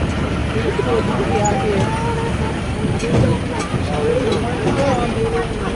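Tractor engine pulling a hayride wagon, a steady low rumble, with faint chatter from other riders over it. A single knock sounds about three seconds in.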